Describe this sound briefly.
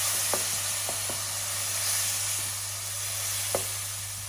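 Fried onion masala sizzling in a pot with tamarind water just added, the hiss easing off slightly. A wooden spoon stirs through it, with a few sharp clicks against the pot.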